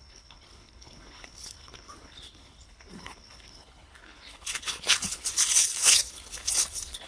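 Loud crunching and rustling of dry fallen leaves underfoot for about two seconds near the end, as the walker and the pulling dog move through the leaf litter. Before that, a faint steady high-pitched tone and light rustling.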